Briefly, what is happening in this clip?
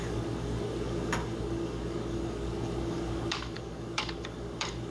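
Steady hum of a rolled-ice-cream cold plate machine's refrigeration unit.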